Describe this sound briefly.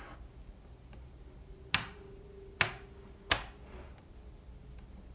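Slabs of small magnetic balls snapping together end to end, twelve sharp clicks with a brief ring, in three-click groups.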